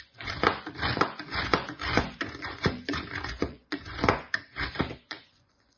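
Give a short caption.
A bar of soap grated on a metal box grater.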